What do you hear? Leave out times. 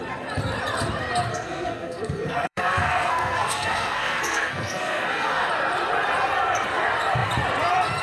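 A basketball dribbled and bounced on a hardwood gym floor, a run of short thuds, under steady crowd chatter in a large gymnasium.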